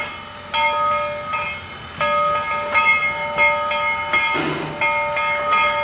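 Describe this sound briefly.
Two-foot-gauge steam train rolling slowly past with its freight cars. A set of steady high squealing tones cuts in and out throughout.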